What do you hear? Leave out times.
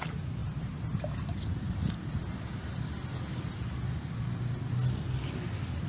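A steady low rumble throughout.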